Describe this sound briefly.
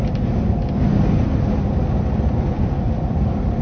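Steady engine drone and tyre rumble of a vehicle cruising at motorway speed, with a few faint clicks.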